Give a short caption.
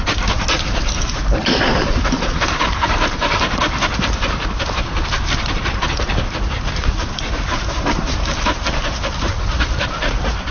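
Dogs panting close by, with scattered crunches and clicks of footsteps on a woodland path strewn with leaves and twigs.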